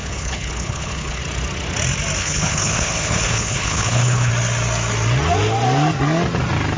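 Diesel engine of an off-road buggy labouring under load on a steep dirt climb, held steady for a few seconds and then revved in several quick rising bursts about five and a half seconds in.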